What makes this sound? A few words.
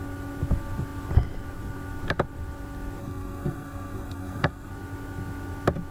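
computer mouse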